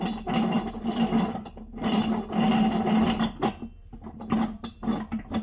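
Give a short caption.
A small tire being worked off its rim on a manual tire changing stand.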